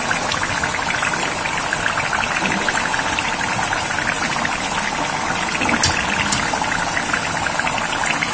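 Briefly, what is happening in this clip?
Moong dal kachoris deep-frying in hot oil in a steel pot: steady sizzling and bubbling.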